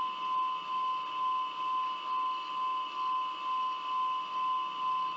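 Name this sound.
whine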